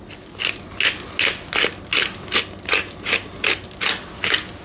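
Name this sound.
pepper mill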